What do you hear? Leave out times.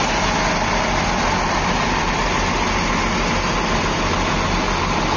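Intercity coach bus diesel engines idling: a steady low hum under a broad, even rushing noise.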